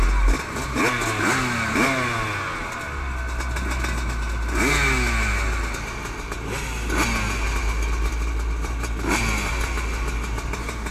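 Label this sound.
motorcycle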